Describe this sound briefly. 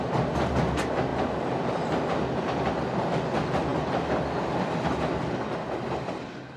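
Former Nankai 21000 series electric multiple units, two units coupled, crossing a steel girder railway bridge. The running noise swells as they approach, with wheels clattering over rail joints through the loudest part.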